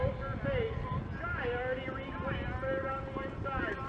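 A race announcer calling the harness race in a fast, unbroken stream over public-address loudspeakers as the field comes around the final turn.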